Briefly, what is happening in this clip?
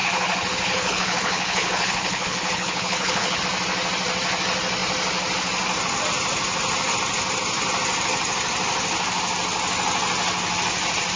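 Cement brick-making machine with its pan mixer running: a steady, unbroken mechanical drone.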